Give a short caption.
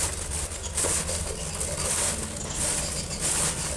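Plastic bag of grain feed rustling in several bursts as feed is shaken out for a rooster.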